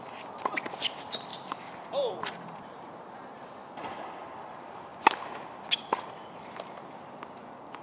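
Tennis balls struck by racquets and bouncing on a hard court: a string of sharp pops at uneven intervals, the loudest a little past five seconds in. A short gliding squeak comes about two seconds in.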